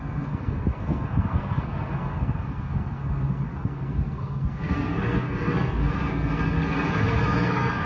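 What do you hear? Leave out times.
Street traffic: vehicles pass by.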